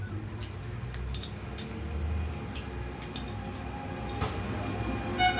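Light metallic clinks and taps of steel clutch parts, a Piaggio Ape diesel clutch hub with its pins, being handled and fitted by hand. About five and a half seconds in, a louder steady pitched tone begins and holds.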